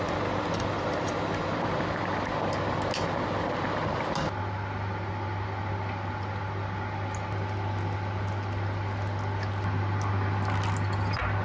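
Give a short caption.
Water heating and boiling in a stainless steel pot on an induction cooktop, with scattered metal clicks and knocks as salt is shaken in and spaghetti is stirred with metal tongs against the pot.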